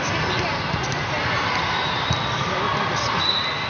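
A few sharp thuds of a volleyball being bounced on the court floor and served, over a steady murmur of voices in a large, echoing hall.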